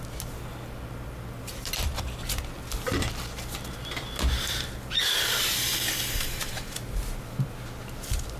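Trading cards being handled on a table: scattered light clicks and taps, with a brief sliding swish about four and a half seconds in, over a steady low electrical hum.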